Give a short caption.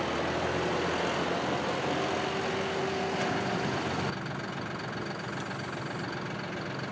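John Deere 5065E tractor's three-cylinder turbo diesel running as the tractor drives past, with a faint whine rising slightly.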